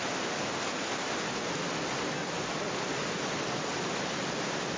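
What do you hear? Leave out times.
River Lyd waterfall pouring through a narrow rock chasm: a loud, steady rush of falling white water.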